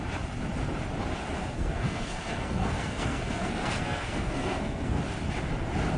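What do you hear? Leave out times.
Lava lake churning and spattering.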